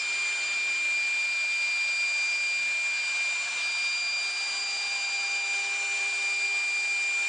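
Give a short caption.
A machine running steadily: a loud rushing noise with a constant high-pitched whine and a lower steady hum, unchanging throughout.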